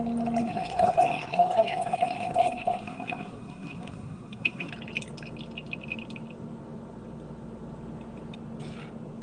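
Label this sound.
pouring coffee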